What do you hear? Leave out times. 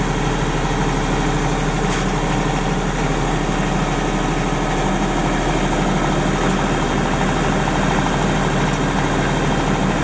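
The three-cylinder 1.6-litre Nissan diesel of a Denyo DCA-15SS-N generator set is running steadily at its normal governed speed of about 1500 rpm. It is still warming up and carries no electrical load.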